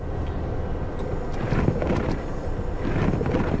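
Steady low rumble inside a semi truck's cab: the diesel engine running and the tyres on wet pavement as the truck rolls slowly along.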